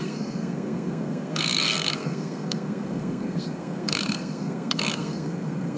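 Fishing reel drag giving line in short, irregular spurts as a hooked kingfish pulls against the bent rod, over a steady low rush.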